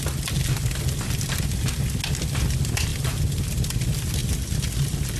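Log fire crackling: scattered sharp pops and snaps over a low steady rumble, with a louder pop about two and a half seconds in.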